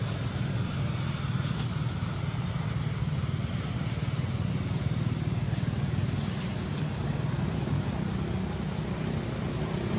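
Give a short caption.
Steady low rumble of outdoor background noise with a hiss above it, and a few faint clicks.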